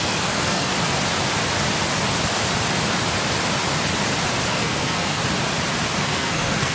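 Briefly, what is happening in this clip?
Waterfall: water cascading over terraced limestone tiers into pools, a steady, even rush.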